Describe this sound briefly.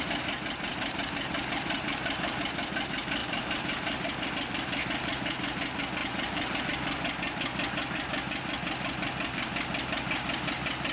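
Two-cylinder engine of an antique John Deere tractor running steadily under load as it pulls a weight-transfer sled, its exhaust beats coming in an even, rapid rhythm.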